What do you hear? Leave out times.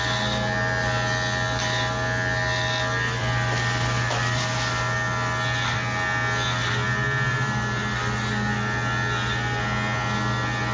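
Electric dog grooming clippers running with a faint, steady hum.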